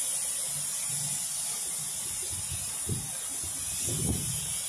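Steady high-pitched hiss of process-plant background noise, with a couple of soft low thumps about three and four seconds in.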